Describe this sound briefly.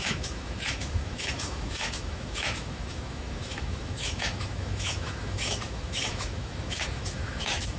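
Grooming scissors snipping through a Schnauzer's matted beard hair: a string of faint, separate snips at uneven intervals, cutting the mats in half close to the lips.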